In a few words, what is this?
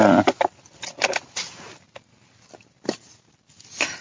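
water splashing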